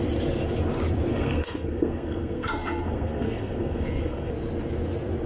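Metal hand tools clinking as the loosened number-8 spark plug is worked out from below: a sharp click a bit over 1.2 s in and a clink about 2.5 s in that rings briefly, over a faint low hum.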